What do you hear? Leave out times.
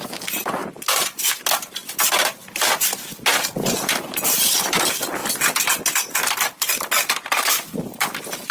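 Hand cleanup work: rakes scraping brush and dirt over the ground, and broken bricks clinking and clattering as rubble is tossed into a metal wheelbarrow. The knocks and scrapes follow one another densely and unevenly.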